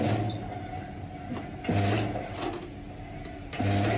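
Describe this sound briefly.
Metalwork on an exhaust silencer: scattered clinks and knocks on metal over a steady machine hum.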